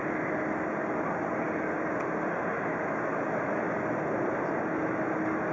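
A McDonnell Douglas MD-90's two rear-mounted IAE V2500 turbofans at low taxiing thrust: a steady rush of jet engine noise with a faint, even hum underneath.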